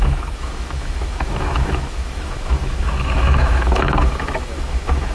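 Water moving around an underwater camera, heard muffled through its housing: a steady low rumble with a few faint clicks, and a louder swirl of water about three and a half to four and a half seconds in.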